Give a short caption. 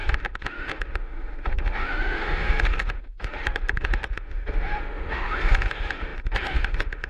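Traxxas Slash 4x4 RC truck's electric motor and geartrain whining as it plows through deep snow with a cardboard blade. The whine rises and falls with the throttle and cuts out briefly again and again, over a low rumble from the chassis.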